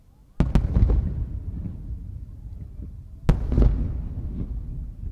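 Aerial firework shells bursting overhead: two loud bursts, about half a second in and about three and a half seconds in. Each is a sharp crack, doubled, followed by a low rumble that fades away.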